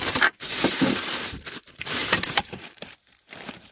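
Rummaging by hand through a plastic crate of junk: irregular rustling and clattering of tools, plastic bags and hard objects being shifted, easing off near the end.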